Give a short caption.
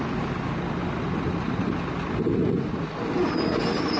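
Kobelco hydraulic excavator running and moving on its steel crawler tracks up to a self-loader truck's tilted deck.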